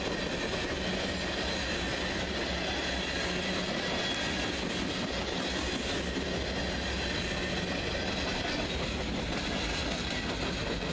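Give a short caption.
Freight train cars (tank cars, flatcars and covered hoppers) rolling steadily past, with a continuous rumble and clickety-clack of steel wheels on the rail.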